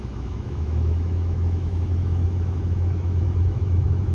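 Car engine and tyre rumble on a sandy dirt track, heard from inside the cabin: a steady low drone that grows louder about a second in.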